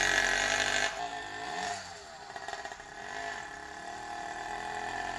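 Motorized bicycle's small two-stroke engine running under way. It is loud at first, drops off after about a second and a half with a few swings in pitch, then grows steadily louder as the bike comes back.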